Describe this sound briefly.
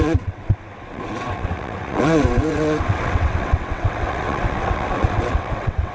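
Motocross bike engine heard from onboard, revving up and down repeatedly as the throttle is opened and closed through the track's corners.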